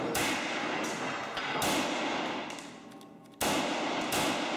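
ISSC M22 .22 LR semi-automatic pistol firing Geco rounds: several sharp shots at irregular intervals, each with a short echo, and a pause of nearly two seconds between two groups of shots.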